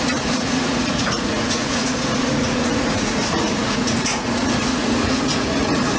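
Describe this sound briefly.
Machinery on a longline fishing boat's working deck runs with a steady hum, under a constant wash of noise and frequent metallic clatters and knocks.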